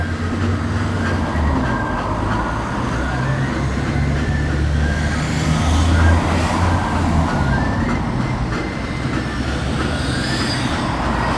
Hawick, Scottish Borders, UK - Hawick Common Riding - Drum & Fife Recording
The Hawick Common Riding festival celebrates the capture of an English Flag in 1514 by the youth of Hawick at a place called Hornshole, as well as the ancient custom of riding the marches or boundaries of the common land. The day begins at 6am with the Drum & Fife band setting out past the Church, playing loudly to "rouse the town". This is the sound of the situation as they passed us beside the Church. There is a nice acoustic, because the sounds of the band passing reflect off the walls of the buildings opposite the church. Recorded with Naiant X-X mics with little windjammers on them, held about a foot apart.
Scotland, United Kingdom, 7 June 2013